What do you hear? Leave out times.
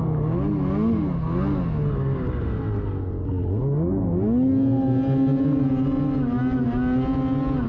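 2023 Ski-Doo Freeride 146 snowmobile's 850 two-stroke engine revving up and down over and over under load in deep powder.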